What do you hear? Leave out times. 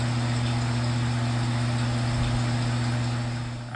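A steady machine hum with an even hiss over it, holding one low pitch without change.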